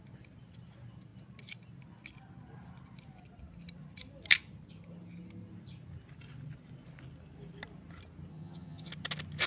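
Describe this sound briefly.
Scattered sharp clicks and taps of small metal parts being handled: an aluminium trigger housing, a threaded rod and screws.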